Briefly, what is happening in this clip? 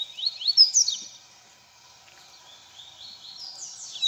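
Caged seedeaters (coleiro and papa-capim) singing.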